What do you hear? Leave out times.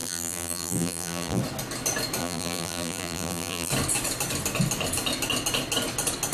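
A spoon stirring a drink in a drinking glass: quick, continuous clinking against the glass.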